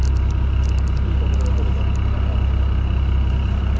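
Fishing boat's engine idling while the boat drifts: a steady low rumble with a constant hum above it and a few faint high clicks.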